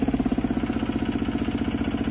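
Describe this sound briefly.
Small engine of a well-drilling rig running steadily with a knocking beat.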